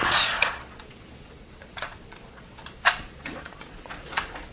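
Light plastic clicks and taps of Lego bricks being handled, a handful of sharp, separate clicks spread over a few seconds, after a brief rustle near the start.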